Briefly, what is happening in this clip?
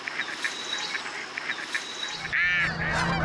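Four quick waterfowl calls.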